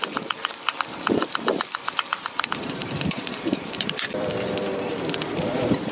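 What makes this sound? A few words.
cleaver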